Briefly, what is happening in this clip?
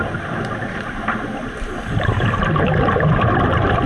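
Scuba regulator breathing heard underwater.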